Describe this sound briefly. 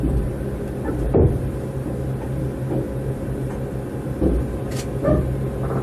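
Inside a Tobu 200-series Ryōmō express car: a steady hum made of several low tones, with a few sharp knocks.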